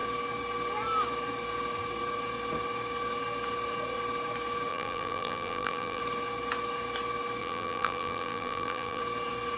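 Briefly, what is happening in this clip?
Electric stand mixer running at a steady speed with a constant whine, its wire whisk spinning through batter in a stainless steel bowl.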